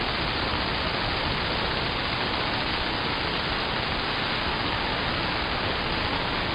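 Steady static hiss from an RTL-SDR receiver demodulating AM on the medium-wave band, tuned around 575 kHz where no station comes through.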